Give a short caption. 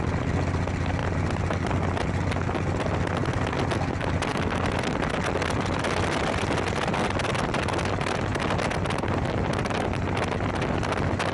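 Cruiser motorcycle engine running steadily at cruising speed, with wind buffeting the microphone and road noise.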